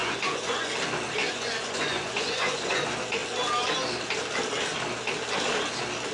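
Small FORD benchtop metal shaper running: a steady motor and drive hum, with a short click about twice a second as the ram strokes back and forth.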